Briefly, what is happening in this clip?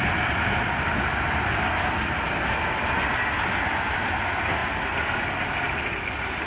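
JR West rail flaw-detection car 7700 pulling away and coming down the track.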